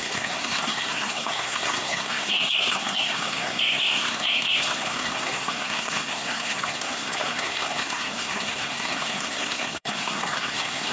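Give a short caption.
Steady trickling, running water, with several short bursts of bright bird chirps, a few quick chirps at a time.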